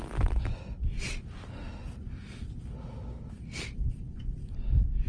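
Wind buffeting the microphone in low rumbling gusts, loudest about half a second in and again near the end, with three short sniffs spread through.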